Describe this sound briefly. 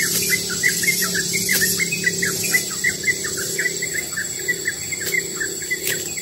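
Garden ambience.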